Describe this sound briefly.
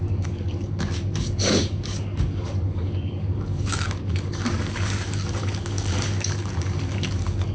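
Close-up chewing and biting of crispy fried chicken, with many irregular crunchy crackles. A steady low hum runs underneath.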